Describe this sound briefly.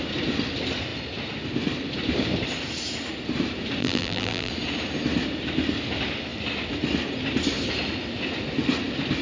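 A long train of enclosed autorack cars rolling past at a steady speed. The wheels keep up a continuous rumble on the rail with a clickety-clack over the joints, and there are short high-pitched squeals a few times.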